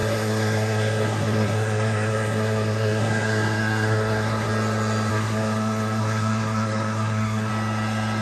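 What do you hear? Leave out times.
Steady low hum, unchanging throughout, with fainter steady higher tones above it.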